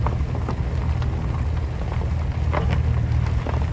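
Car engine running, heard from inside the cabin as a steady low hum, with a few faint clicks.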